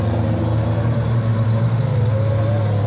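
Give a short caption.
Off-road jeep engine running steadily at low revs while wading through a river, a constant low drone.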